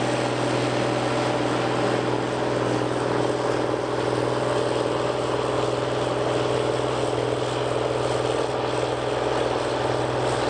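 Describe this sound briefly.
International 4186 four-wheel-drive tractor's turbocharged IH DT-436 diesel running steadily under load while pulling a field cultivator.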